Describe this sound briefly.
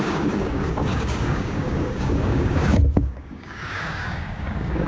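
Ice hockey skate blades scraping and carving the ice close by, a steady hissing noise.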